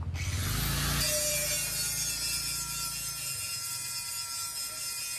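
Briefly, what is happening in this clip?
Handheld angle grinder grinding a metal pot, throwing sparks.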